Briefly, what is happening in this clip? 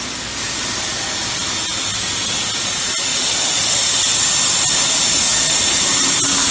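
Z-gauge model electric locomotive running along the track, a thin high-pitched whine and hiss from its tiny motor and wheels.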